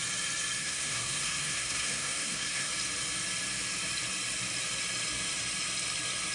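Toilet tank refilling through a newly installed Fluidmaster fill valve after a flush: a steady hiss of water running into the tank.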